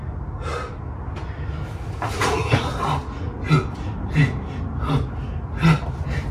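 A man breathing hard during burpees with push-ups, with short, forceful breaths about once a second.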